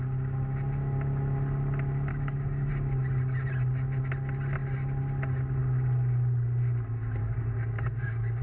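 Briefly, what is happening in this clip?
Side-by-side UTV engine running steadily, heard from the driver's seat, with short knocks and rattles from the machine jolting over the rough trail.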